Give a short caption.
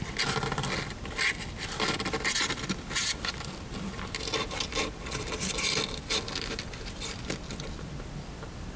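Kitten's claws scratching and scraping at a cardboard box and rustling the pad and blanket under it, in irregular bursts with sharp clicks.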